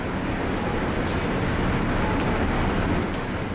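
Steady background room noise: an even low rumble with hiss and no distinct events, swelling slightly toward the middle.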